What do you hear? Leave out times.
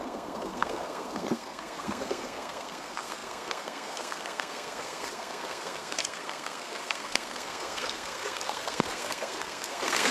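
Steady rushing water noise of a flowing trout stream, with rain falling on its surface, swelling briefly a few times.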